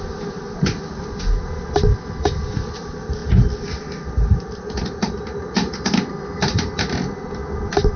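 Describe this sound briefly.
Irregular small clicks and soft low thumps over a faint steady hum: handling and footstep noise from someone carrying a handheld camera through a boat's cabin.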